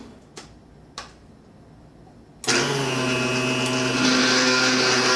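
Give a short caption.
Vitamix blender motor running on a jar of solid frozen sliced strawberries.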